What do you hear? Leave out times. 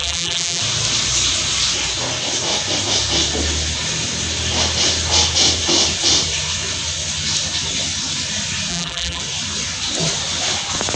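A steady high hiss of background noise.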